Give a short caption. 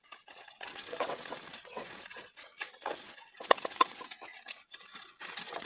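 Wooden spatula scraping and tapping in a non-stick frying pan as fried tomato slices are lifted out onto a plate, with scattered clicks and knocks.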